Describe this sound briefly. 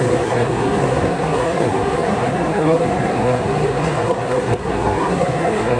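Chewing a bite of raw green papaya, skin on, with occasional sharp crunches, over a steady droning hum.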